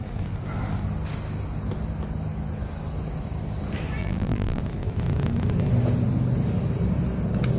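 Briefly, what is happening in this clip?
Insects chirring in a steady, pulsing high chorus over a steady low hum, with a few faint clicks.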